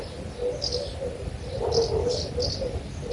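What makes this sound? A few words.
birds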